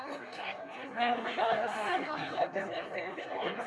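Several people talking at once, overlapping chatter of spectators with no words standing out.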